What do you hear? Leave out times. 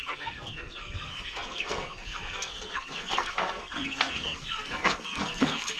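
A large flock of hens clucking together, many overlapping calls at once, as they crowd in to be fed.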